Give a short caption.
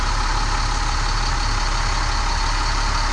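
Loud, steady engine and machinery noise in the cargo hold of a C-17 Globemaster III as a heavy military truck drives out down the rear ramp.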